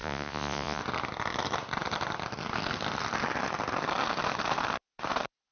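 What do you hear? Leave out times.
A string of firecrackers going off in a rapid, continuous crackle of many sharp pops.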